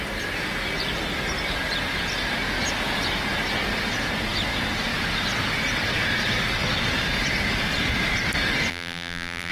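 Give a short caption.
Cessna Citation S/II business jet's twin turbofan engines rushing as it lands and passes by.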